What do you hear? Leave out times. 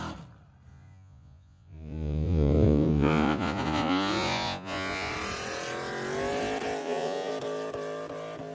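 Performance car engines revving hard and loud, the pitch sweeping up and falling back again and again.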